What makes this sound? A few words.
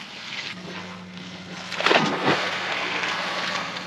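lapping water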